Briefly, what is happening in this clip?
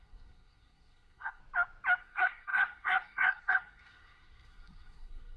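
Turkey yelping.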